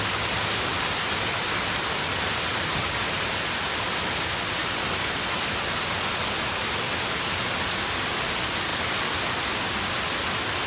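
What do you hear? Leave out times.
Heavy rain pouring onto an asphalt parking lot, a steady hiss of drops splashing on the wet pavement.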